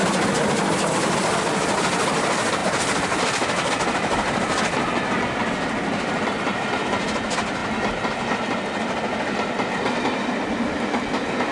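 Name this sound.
steam locomotive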